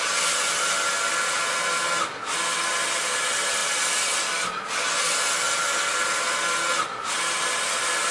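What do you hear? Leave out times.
Large-format inkjet printer printing a banner: the print-head carriage runs back and forth with a steady high whirring hiss.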